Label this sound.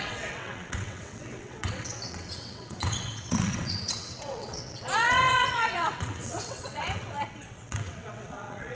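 basketball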